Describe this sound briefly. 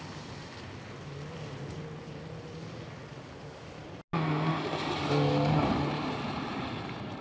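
Fiat Punto rally car's engine revving hard on a stage run, its note rising and falling as the driver works the throttle and gears.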